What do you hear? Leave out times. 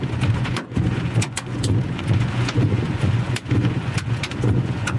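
Hail and rain pelting down in a severe thunderstorm: a dense, steady patter broken by many sharp hailstone impacts.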